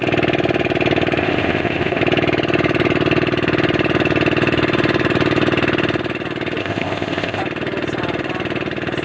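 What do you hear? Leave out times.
Pumpboat engine running steadily with a rapid hammering pulse.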